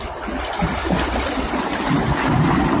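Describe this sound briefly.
Seawater washing and trickling among shoreline rocks, a steady wash with a few faint ticks.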